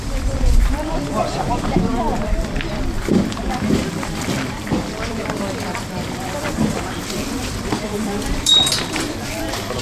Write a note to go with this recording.
I'm standing in the middle of a small green market place. People cricle round the stools of local products...